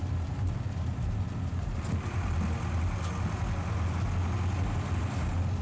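Mercedes-Benz LO-812 minibus's four-cylinder diesel engine running as the bus drives, heard from inside the cabin as a loud, steady low drone. A higher rushing noise builds about two seconds in.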